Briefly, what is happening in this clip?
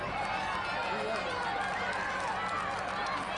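Crowd of spectators in a stadium grandstand cheering and shouting for runners, many voices overlapping steadily, with no one voice standing out.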